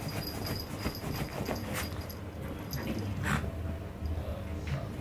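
A miniature poodle and another dog playing on a bed: quiet dog noises and scuffling on the bedding, with a few soft clicks.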